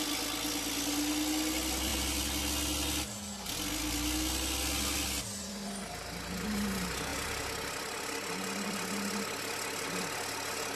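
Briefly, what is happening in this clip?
Caterpillar 3116 turbo diesel of an LMTV military truck running under load as the truck climbs onto a railroad tie.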